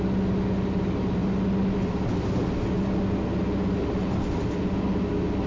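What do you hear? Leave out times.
1994 TMC RTS transit bus's Detroit Diesel Series 50 diesel engine running at a steady, loud drone, with no change in pitch.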